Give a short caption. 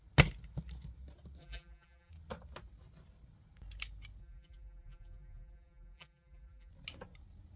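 Hand work with small tools and metal parts: scattered sharp clicks and clinks.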